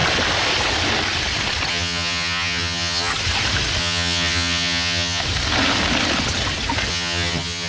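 River ice breaking up in the spring thaw, with floes grinding and shoving against the bank. It makes a steady hiss of many small clinks and crunches, with a sharper crack about seven seconds in.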